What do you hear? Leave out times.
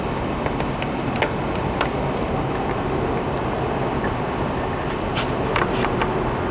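Cricket chirping in a steady, high, unbroken trill.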